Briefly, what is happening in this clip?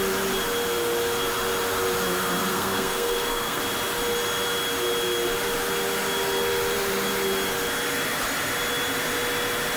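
Hoover WindTunnel 2 High Capacity (UH70800) upright vacuum with a 12-amp motor, running continuously while vacuuming a rug.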